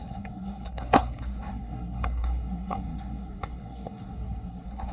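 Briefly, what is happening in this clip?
Fingers handling and turning a small cardboard box.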